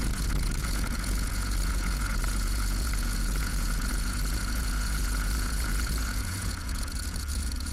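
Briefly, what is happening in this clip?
Racing go-kart engine running hard at speed through a lap, heard from the kart itself, with a heavy low wind rumble on the onboard camera's microphone.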